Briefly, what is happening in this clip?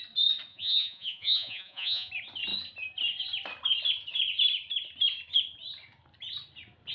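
A group of ducklings peeping, many rapid, high-pitched calls overlapping almost without a break.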